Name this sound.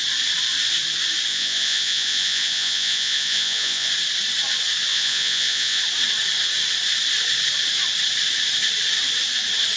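insects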